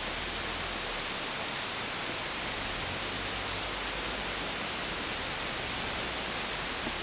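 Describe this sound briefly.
Steady, even rushing noise of a mountain stream flowing beside the shrine path.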